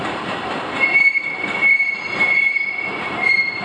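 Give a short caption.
Freight train carrying the Shiki 611 heavy-duty transformer car passing over a level crossing. The wheels rumble on the rails, building to loudest mid-way.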